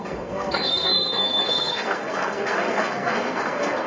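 Referee's whistle blown in one long blast about a second in, followed by crowd applause and voices from the stands.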